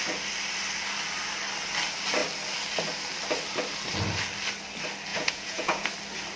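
Onions, tomatoes and small dried fish sizzling as they are sautéed in a metal kadai, with the spatula stirring them and scraping and tapping against the pan every second or so.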